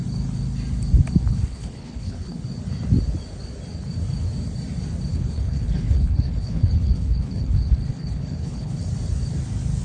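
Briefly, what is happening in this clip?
A steady, fast-pulsing insect trill.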